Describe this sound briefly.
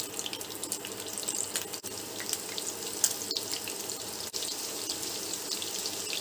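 Pork liver cubes frying in hot oil in a stainless steel pan, a steady sizzle.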